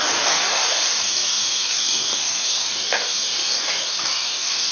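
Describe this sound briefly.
Pool water splashing and sloshing as a polar bear thrashes and swims with a floating toy, in several short surges spread through, over a steady background hiss.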